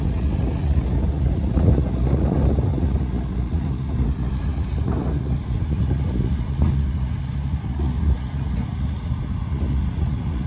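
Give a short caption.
Diesel engines of a dump truck and a small crawler bulldozer running together: a steady low rumble that swells and eases as the machines work.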